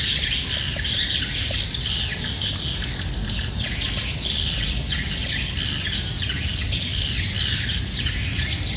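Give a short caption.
A large flock of small birds chirping and twittering in a dense, continuous high chorus.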